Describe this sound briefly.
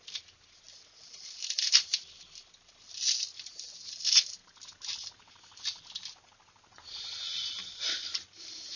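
Knife cutting through a set slab of jaggery-coated puffed rice.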